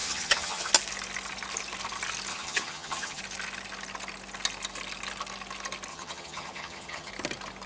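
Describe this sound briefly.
Hot frying oil sizzling as fried banana pieces are lifted out with a metal skimmer, slowly dying down, with scattered sharp clinks of the utensil against the pot and plate.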